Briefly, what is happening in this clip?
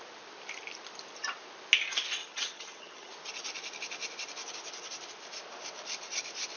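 Raw chicken wings being tossed in a wet marinade with silicone-tipped tongs in a stainless-steel mixing bowl: a dense run of wet squelching and quick clicks.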